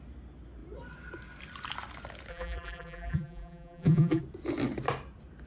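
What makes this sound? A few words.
pouring liquid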